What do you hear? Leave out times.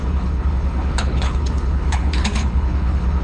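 Semi-truck's diesel engine running steadily on the road.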